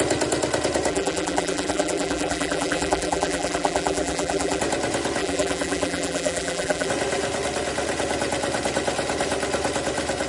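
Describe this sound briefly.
Scattered clicks and fabric-handling noises.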